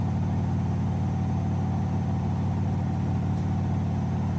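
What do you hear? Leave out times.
Bush front-loading washing machine on its 1200 rpm final spin, the drum running at speed with a steady low hum that holds unchanged. The spin is extremely unbalanced.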